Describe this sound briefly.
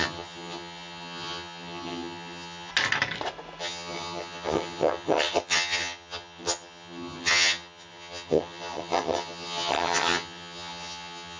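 Freshly 3D-printed plastic parts being taken off a printer's flexible build plate and set down on a bench with repeated clattering clicks and knocks. A plastic scraper rasps across the plate to clear leftover bits.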